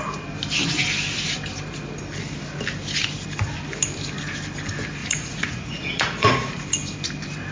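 Stainless-steel rolling pin rolling out a small round of maida dough on a silicone mat: soft rubbing and rolling with scattered light clicks and taps of the metal pin, the sharpest about six seconds in.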